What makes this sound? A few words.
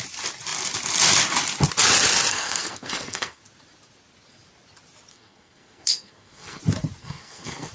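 plastic packaging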